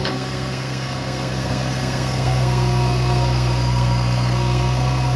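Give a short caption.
JCB 3DX Eco Xpert backhoe loader's diesel engine running steadily with a low drone.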